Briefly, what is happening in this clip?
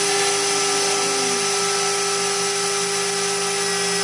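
AL960B metal lathe running steadily with a constant whine as its cutting tool turns an aluminium flywheel blank, throwing off chips.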